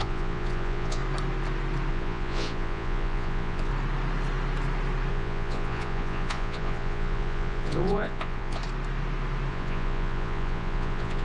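Car's electric radiator cooling fan running steadily with the engine off, its normal after-run once the engine has been worked hard, with light metallic clicks from a wrench on the wheel bolts. One short rising sweep about eight seconds in.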